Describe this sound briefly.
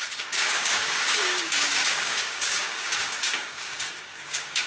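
Marble-size hail and heavy rain pelting down, heard from inside a tornado shelter.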